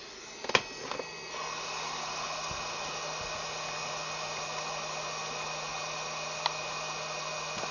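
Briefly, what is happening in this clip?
The blower fan of a JCD 8898 rework station's hot air gun runs steadily with a whirring hum.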